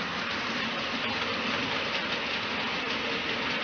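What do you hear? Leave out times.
Heljan model Class 33 diesel locomotive with its train of tank wagons approaching on model track, a steady mechanical running sound that grows louder as it nears.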